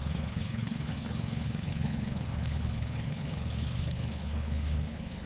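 Engine running steadily nearby, a low drone that wavers a little in strength.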